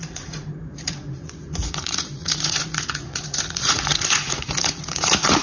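Foil wrapper of a trading card pack crinkling and crackling as it is handled and torn open. The crinkling starts about two seconds in and is loudest near the end.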